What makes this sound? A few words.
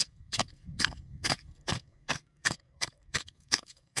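hoe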